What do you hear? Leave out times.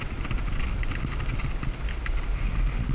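Bicycle ridden along a tarmac road, heard on an action camera's microphone: a steady low rumble of wind and road, with light rattling clicks at irregular times.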